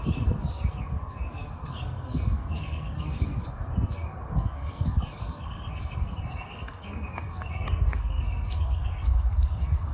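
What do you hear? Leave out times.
Outdoor ambience of birds chirping.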